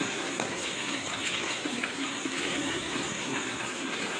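Fish pieces sizzling and crackling as they deep-fry in hot oil in a wok, a steady bubbling hiss with a single click about half a second in.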